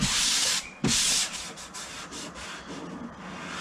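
Bare palms sweeping over a fiberglass seat cowl freshly sanded with 80-grit paper, a dry rubbing hiss: two strong strokes in the first second and a half, then softer rubbing. The hands are feeling the surface for the cracks that have now been filled and sanded smooth.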